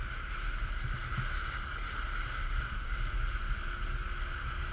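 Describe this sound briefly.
Outboard motor pushing an inflatable boat at speed, a steady drone, with wind buffeting the microphone and water rushing past the hull.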